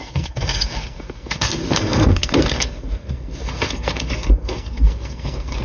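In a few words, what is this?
handling noise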